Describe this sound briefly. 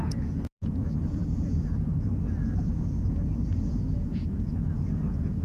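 Inside a moving car: steady low rumble of road and engine noise, with a few short clicks.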